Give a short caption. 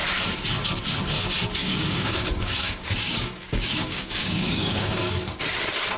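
Paper towel rubbing and scrubbing around the rim of a stainless steel sink drain opening, wiping off old plumber's putty.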